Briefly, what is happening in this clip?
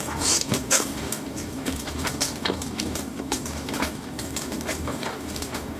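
Tongs and chopsticks clicking and tapping against a grill plate and metal trays as raw marinated duck ribs are laid on the grill and eaten.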